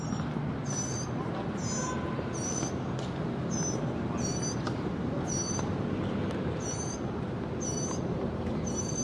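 A small bird calling over and over, a short high chirp roughly once a second, with a few faint tennis ball hits underneath.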